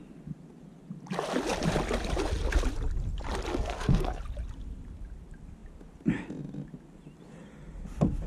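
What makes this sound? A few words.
fish splashing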